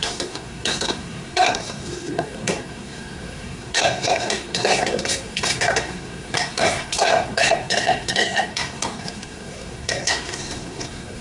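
Metal spoon clinking and scraping against a cup while stirring thick yogurt and sour cream, in quick irregular runs of clinks with a short pause in the middle, then a few knocks as the mixture is spooned out into a mixing bowl.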